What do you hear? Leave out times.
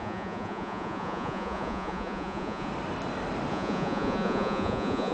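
Low-floor Alstom Citadis tram approaching and passing close by, the running noise of its wheels on the rails growing louder as it draws level, over the steady noise of road traffic alongside.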